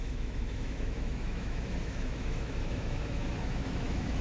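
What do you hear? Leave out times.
Steady low rumble of a car and its surroundings, a continuous noisy drone with no distinct events.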